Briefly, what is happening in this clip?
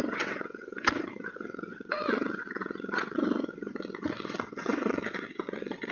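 Mother cat purring steadily while her newborn kittens nurse against her belly.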